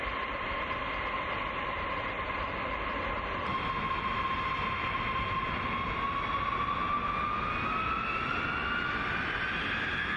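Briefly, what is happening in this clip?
B-52 bomber's turbofan jet engines spooling up on the ramp.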